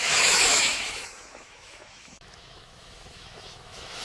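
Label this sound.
firework rocket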